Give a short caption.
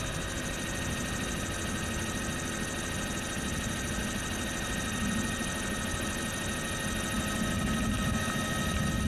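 Bell helicopter in flight, heard from inside the cabin: a steady engine and rotor drone with several constant high whining tones.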